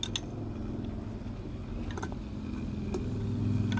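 Sharp metal clicks of a half-inch spanner and bolts being fitted to the cast-iron volute at the pump's base, two close together near the start and a few fainter ones later, over the steady hum of a motor vehicle engine that grows louder towards the end.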